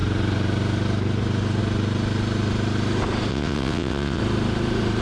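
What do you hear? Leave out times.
QJ Motor SRT 700's parallel-twin engine running under way at a steady cruising speed, a loud, even drone with little change in pitch.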